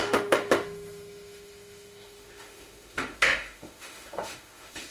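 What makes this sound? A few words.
mixing bowl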